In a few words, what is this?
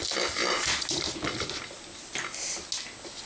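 squeeze toy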